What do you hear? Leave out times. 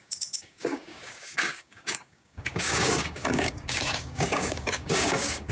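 Close-up household handling sounds: a quick run of clicks, taps and clatters of small objects being picked up and set down on hard surfaces.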